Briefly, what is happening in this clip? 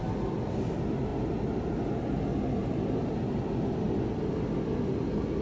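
Steady low rumble and hum heard inside an enclosed observation-wheel gondola as the wheel turns.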